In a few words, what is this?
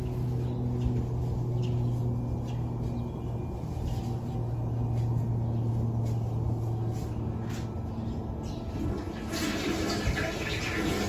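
machine hum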